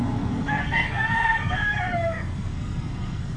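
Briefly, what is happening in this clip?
Roosters crowing.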